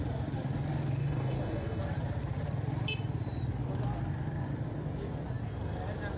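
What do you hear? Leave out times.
Busy market street ambience.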